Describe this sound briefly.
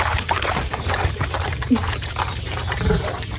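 Pig chewing a banana with open-mouthed, wet smacking and crunching.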